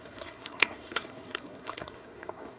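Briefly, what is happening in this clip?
Scattered wet, sticky clicks of gloved hands tearing apart spicy braised goat head meat.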